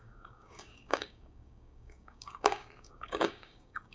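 Close-miked eating: chewing and biting of soft, marshmallow-topped rainbow pastry. Three sharp, wet mouth clicks stand out, about a second in, near the three-second mark and just after.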